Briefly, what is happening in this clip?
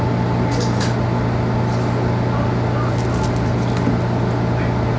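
A steady low hum fills the room, with scattered light taps and clicks from a cat pouncing and batting at a wand toy on a hardwood floor.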